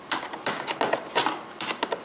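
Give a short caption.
Screwdriver working the cover screws of a plastic temperature-controller housing as they are tightened: a run of light, irregular clicks and small scrapes.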